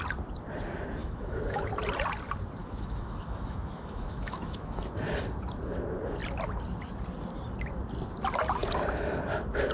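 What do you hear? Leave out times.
A swimmer's strokes stirring the water right at the microphone.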